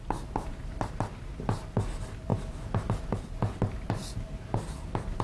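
Chalk writing on a blackboard: an irregular run of sharp taps, about three a second, as an equation is written out.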